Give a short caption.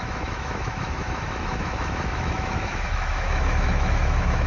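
1994 Case IH 7220 Magnum's six-cylinder diesel running, heard from inside the cab.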